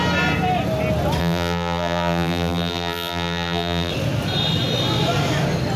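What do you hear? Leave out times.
A crowd of men shouting and talking over one another, with a vehicle horn sounding in two long steady blasts.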